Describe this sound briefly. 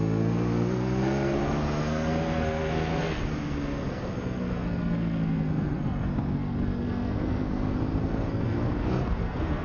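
Sport motorcycle engine at racing speed, its pitch climbing hard under acceleration and dropping sharply several times for shifts and braking into corners, with heavy wind rush on the microphone.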